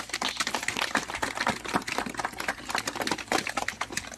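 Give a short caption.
A small crowd clapping as a stone monolith is unveiled.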